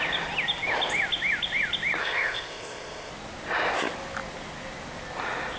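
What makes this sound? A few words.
dog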